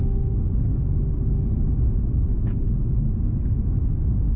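Steady low road rumble of a car driving at road speed, tyre and engine noise heard from inside the cabin.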